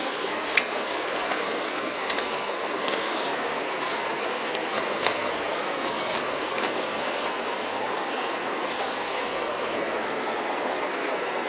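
Shallow mountain stream running steadily over a stony bed, with a couple of faint ticks early on.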